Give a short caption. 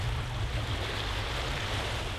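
Seashore ambience: waves washing on the shore with wind rumbling on the microphone.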